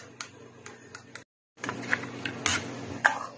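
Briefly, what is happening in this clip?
Metal spoon clinking and scraping against a steel bowl as thick mango kulfi mixture is spooned into small dessert cups: scattered light clinks.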